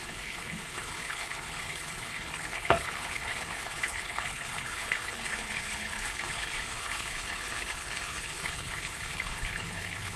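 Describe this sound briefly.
Chopped garlic sizzling in hot oil in a frying pan as a dark sauce with calamansi is poured in through a mesh strainer. A few sharp knocks come through.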